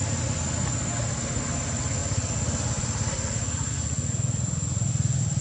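Steady low rumble of a small engine idling, with a constant thin high-pitched whine above it.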